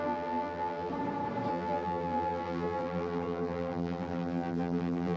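Fire engine siren sounding as the pumper moves off, one long tone with its pitch sliding slowly downward.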